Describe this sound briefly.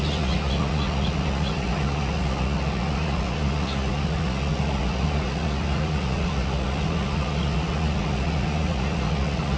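A steady low machine hum with one constant drone note that never changes for the whole stretch.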